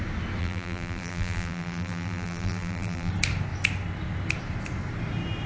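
Four sharp clicks about half a second apart, a little past the middle, over a steady low hum; a faint high whistling tone comes in near the end.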